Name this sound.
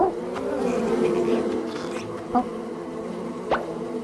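buzz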